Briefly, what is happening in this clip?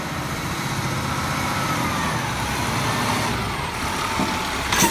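Peterbilt 520 refuse truck working an Autoreach automated side arm: clanks and knocks as a green waste cart is lifted, shaken out and set down, over the running engine.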